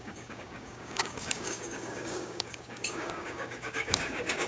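A dog panting close up, faint, with a few scattered clicks and scuffs.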